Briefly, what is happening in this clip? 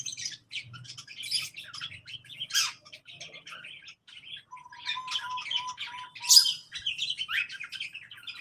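A mixed aviary of small cage birds chirping and calling over one another, with many rapid high notes and repeated phrases.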